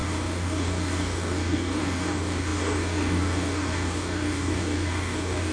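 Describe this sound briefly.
Bird calls over a steady low hum.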